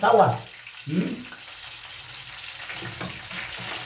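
Chicken pieces sizzling in a frying pan on a gas stove while a spoon stirs and turns them. The sizzle grows slightly louder toward the end, with a few faint scrapes. A man's voice is heard briefly in the first second and a half.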